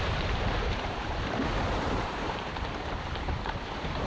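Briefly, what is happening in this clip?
Wind buffeting the microphone over shallow surf washing and splashing along the shoreline.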